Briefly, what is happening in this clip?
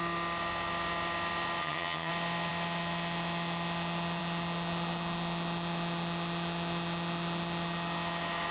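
Homemade Bedini pulse motor running at speed, its Plexiglas magnet rotor spinning on a hard-drive bearing between pulsed coils: a steady whine with many overtones.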